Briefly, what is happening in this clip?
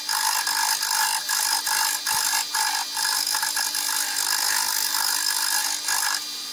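Wood lathe running while a narrow turning tool cuts into a wooden handle mounted off-centre, giving a loud, shrill scraping that keeps breaking off and resuming.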